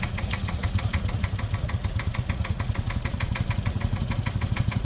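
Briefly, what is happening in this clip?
Vintage tractor diesel engine running with a fast, even knock.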